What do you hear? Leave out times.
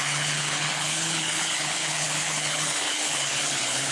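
Case IH Super Farm pulling tractor's 640-cubic-inch single-turbo diesel running hard under load as it pulls the sled.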